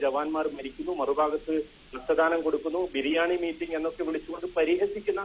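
Speech only: a voice talking steadily in Malayalam, with a short pause about one and a half seconds in.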